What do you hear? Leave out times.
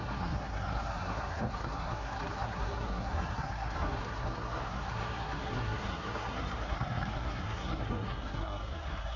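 Small vintage tractor engine running steadily under load as it pulls a mounted plough through stubble.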